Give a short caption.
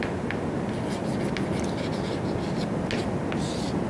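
Chalk writing on a chalkboard.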